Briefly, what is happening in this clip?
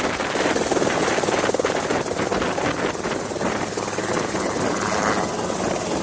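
Two-seat tandem light helicopter (the Ranabot version of the Kompress) running close by with its rotor turning and hovering low: a steady rotor and engine noise, with the rotor downwash blowing across the microphone.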